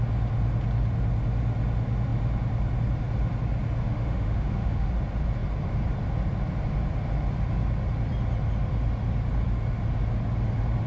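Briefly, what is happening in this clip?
Steady low drone of a semi truck's engine and tyres, heard inside the cab while cruising on the highway.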